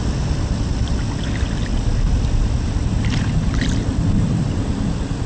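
Small river waves lapping and trickling against a pebble shore at the water's edge, under a steady low rumble of wind on the microphone, with a couple of brief higher splashes about midway.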